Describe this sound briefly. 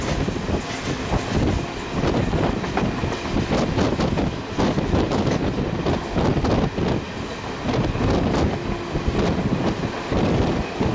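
A Duronto Express passenger train running at speed, heard from on board: its wheels clatter steadily over the rail joints.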